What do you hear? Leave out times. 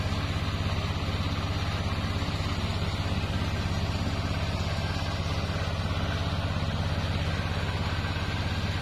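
Bandsaw mill running steadily while sawing sengon wood into boards: a constant low machine hum with a steady noisy layer above it, unbroken throughout.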